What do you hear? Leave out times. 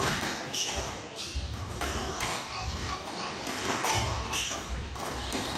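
Squash rally: the ball hit by racquets and striking the court walls in an uneven series of sharp smacks.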